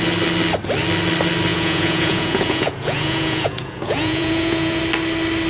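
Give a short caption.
Makita HP331D cordless drill drilling holes in a plastic spray bottle.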